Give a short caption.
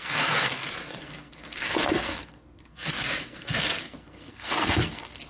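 Tap water running in a steady stream onto fresh spinach leaves in a stainless steel sink.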